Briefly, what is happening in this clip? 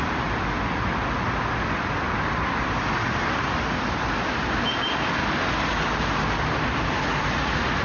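Steady city road traffic noise, an even wash of vehicles with no single one standing out.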